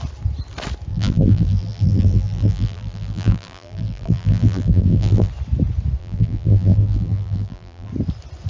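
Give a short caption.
Wind buffeting the microphone in uneven gusts, with a few light clicks and knocks.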